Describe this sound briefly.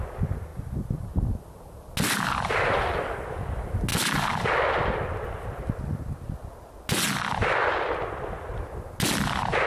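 An M1 Garand .30-06 rifle fired semi-automatically.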